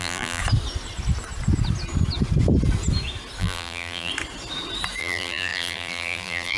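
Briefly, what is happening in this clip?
Several songbirds singing and chirping, with quick trills here and there.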